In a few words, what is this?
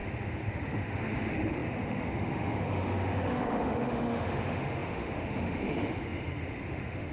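ambient noise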